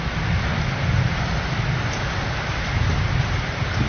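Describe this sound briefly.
Heavy summer rain falling steadily, a dense hiss with scattered sharp drop ticks.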